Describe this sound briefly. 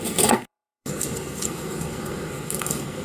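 Kitchen knife chopping vegetables on a wooden cutting board.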